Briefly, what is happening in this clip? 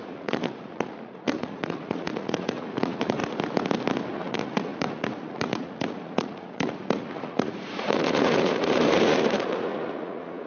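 Castillo fireworks display: a dense, continuous barrage of cracks and bangs from bursting shells and crackling stars.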